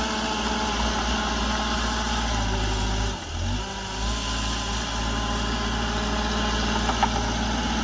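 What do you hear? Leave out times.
Diesel engine of heavy earthmoving equipment running steadily.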